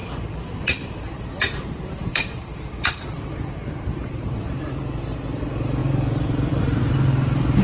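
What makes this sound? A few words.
hammer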